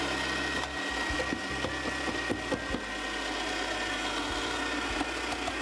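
Breville Smart Grinder Pro's motor-driven conical burrs grinding a few extra coffee beans: a steady whine over a grinding noise, with scattered sharp cracks of beans breaking.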